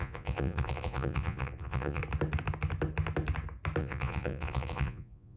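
Fast typing on a Keydous NJ80 mechanical keyboard with lubed KTT Red Wine linear switches, steel plate and PBT Cherry-profile keycaps: a quick, even run of keystrokes with a deep bottom-out sound, stopping about four and a half seconds in.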